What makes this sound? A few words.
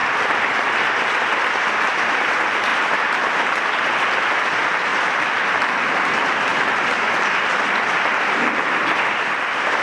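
applause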